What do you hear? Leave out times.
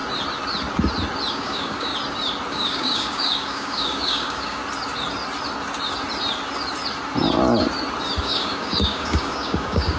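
Baby chicks peeping in the background.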